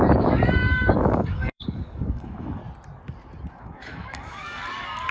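Spectators cheering and shouting, with high shrill yells over a loud burst of crowd noise that lasts about a second and a half. The sound cuts off abruptly a little over a second in, and more shouting rises near the end.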